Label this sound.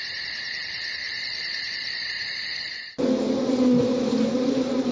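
cricket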